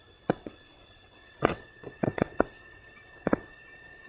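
Stylus tapping on a tablet screen during handwriting: irregular sharp ticks, the loudest about one and a half seconds in and a quick run of four just after two seconds, over a faint steady high-pitched whine.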